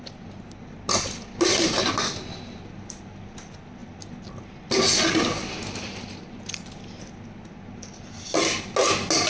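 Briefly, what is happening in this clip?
A metal spoon stirring and scraping a wet mix of raw beef and blood inside an aluminium pot, with rapid clinks of spoon on pot.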